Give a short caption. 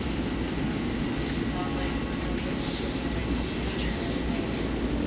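Interior of a Long Island Rail Road commuter train running at speed: a steady rumble of wheels on rail and car noise, with faint passenger voices over it.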